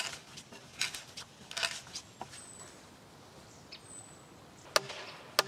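A hand auger boring into a wooden branch, a few rough rasping strokes. About four and a half seconds in come two sharp knocks of a mallet driving a wooden peg into the branch frame.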